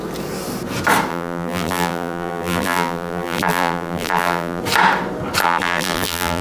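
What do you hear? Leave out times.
Knife chopping vegetables on a cutting board.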